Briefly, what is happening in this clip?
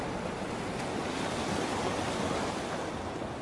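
Sea waves washing against a rocky shore.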